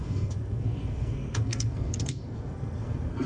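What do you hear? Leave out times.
Ratchet and torque wrench working the starter's mounting bolts: scattered metallic clicks and clinks of socket and tools.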